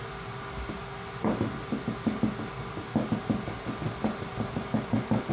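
Squeegee scraping ink across a screen-printing screen: an irregular run of sharp clicks and knocks, a few a second, starting about one and a half seconds in.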